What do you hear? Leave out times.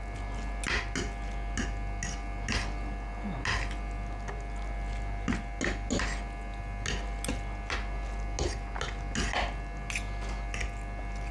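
Metal fork and chopsticks clinking against a plate as a heap of instant noodles is tossed and mixed.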